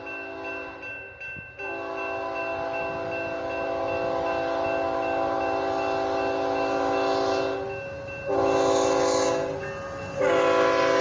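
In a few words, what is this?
train horn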